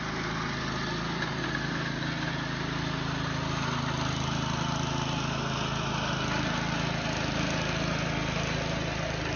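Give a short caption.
An engine running steadily at an even pitch.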